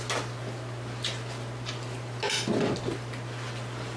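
Close-miked chewing of a bite of fried seafood: scattered crunches and mouth clicks, with a louder cluster of crackles about two and a half seconds in. A steady low hum runs underneath.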